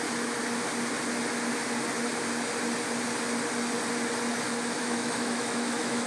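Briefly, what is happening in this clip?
Electric radiator cooling fans running steadily: an even rush of moving air with a constant low hum from the fan motors.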